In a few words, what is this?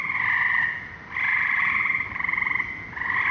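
frog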